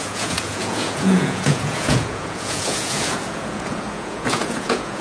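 Plastic storage containers being handled on a metal shelf: scattered light knocks and clicks, with some rustling of plastic.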